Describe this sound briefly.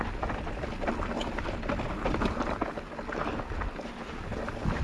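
Focus SAM2 enduro mountain bike descending a dry, rough singletrack: tyres rolling over dirt and stones, with constant rattles and knocks from the bike over the bumps. Wind buffets the microphone throughout.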